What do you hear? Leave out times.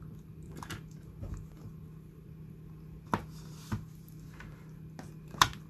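Small irregular clicks and crinkles of a replacement iPad Air 2 battery and its plastic film being handled and pressed into the tablet's metal frame.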